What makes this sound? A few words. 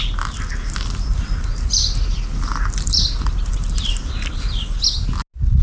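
birds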